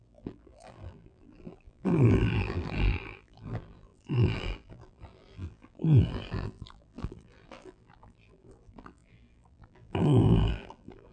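A man chewing a mouthful of food, with four loud "mmm" moans of enjoyment, each falling in pitch, between faint chewing sounds.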